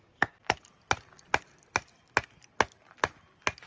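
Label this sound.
hatchet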